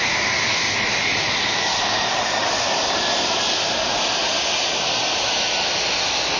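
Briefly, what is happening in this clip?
F-35 Lightning II's F135 turbofan jet engine running at low power on the ground: a steady rushing noise with a high whine that rises a little in pitch.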